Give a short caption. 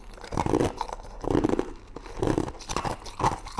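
Clear ice cubes bitten and chewed: a dense, continuous run of sharp cracks and crunches.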